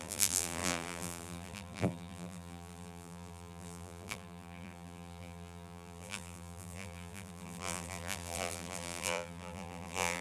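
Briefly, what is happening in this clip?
A dog panting close by.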